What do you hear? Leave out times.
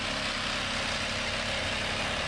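MV Agusta Brutale 800 RR Dragster's three-cylinder engine idling steadily.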